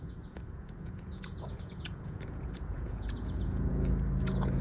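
Insect chorus, a steady high-pitched trilling, with close, sharp clicks of chewing. A low hum grows louder over the last second or two.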